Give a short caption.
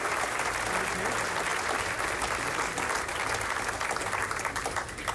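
Concert audience applauding.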